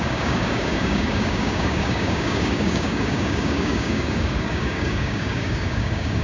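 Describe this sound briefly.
Freight train's tank cars and boxcars rolling past at speed: a steady, loud rumble of steel wheels on the rails.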